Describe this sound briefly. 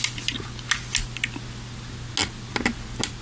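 Utility-knife blade scratching the plastic insulation off a flexible flat cable (FFC) to expose a conductor track: a dozen or so short, irregular scrapes.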